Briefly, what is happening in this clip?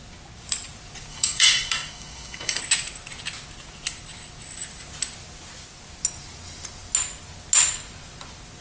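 Hand tools clinking and clicking against the metal pushrod-tube fittings and nuts on the top end of a Vincent Rapide V-twin engine: scattered sharp metallic clicks.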